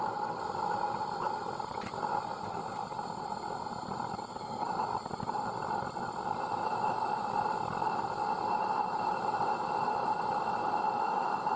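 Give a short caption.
Gas burner of a 3/4-inch Maxitrak Allchin live-steam traction engine being lit.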